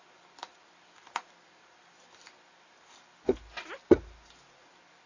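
A kitchen knife clicking and knocking on a wooden cutting board as a salmon fillet is trimmed. A few light clicks come first, then two sharp knocks about half a second apart a little past the middle.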